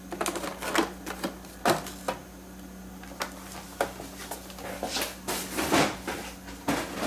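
Carded action figure being handled: the plastic blister pack and cardboard backing click, tap and crinkle as it is turned over and taken away, in scattered clicks with the loudest about five and a half seconds in.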